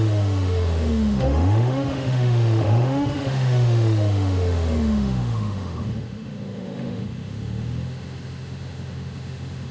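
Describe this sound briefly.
The 2024 BMW X2 M35i's 2.0-litre twin-turbo four-cylinder, heard at its quad exhaust tips while parked, revved in repeated throttle blips that each rise in pitch and fall back. There are two runs of revving with a steady idle between them, and the later run is in non-sport mode.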